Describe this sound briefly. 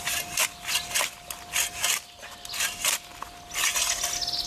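Steel spade blade chopping and scraping into lawn turf and soil, cutting out squares of sod: a string of sharp cuts and scrapes at irregular intervals. Birds sing faintly now and then.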